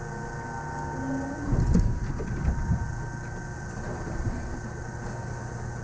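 Cab of a Yamaman Yukarigaoka Line rubber-tyred people mover running slowly, with a steady hum and whining tones from the running gear. About one and a half seconds in comes a burst of heavy clunks and thumps lasting about a second as the car runs over the guideway switch toward the depot, and a single knock follows a little later.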